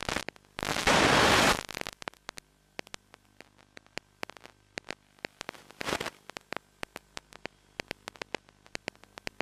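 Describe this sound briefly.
Crackling radio static and clicks on an FPV video downlink's audio channel.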